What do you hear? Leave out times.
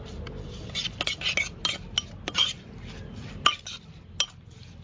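Metal spoon stirring and scraping in a pot, tossing sliced lemongrass in a thick sauce: irregular clinks and scrapes of spoon against the pot wall.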